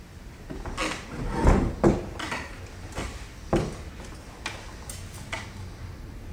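Irregular knocks and clicks of an acoustic guitar being handled and shifted on the player's lap, about ten in all, the loudest a pair of dull thumps about one and a half seconds in. No strings are played.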